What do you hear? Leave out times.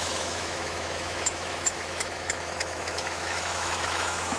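Engine on a test stand idling steadily.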